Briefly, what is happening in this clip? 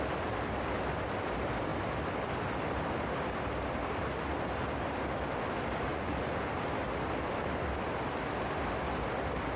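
Rocky stream running over stones: a steady, even rush of water with nothing else standing out.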